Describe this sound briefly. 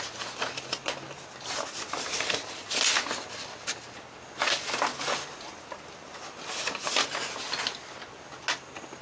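Paper instruction booklet rustling as its pages are turned and folded back: several short bursts of paper noise with a sharp click among them, a quiet spell.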